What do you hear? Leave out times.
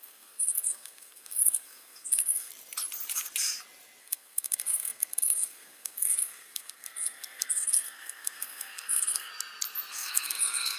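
A small knife carving a wooden spoon.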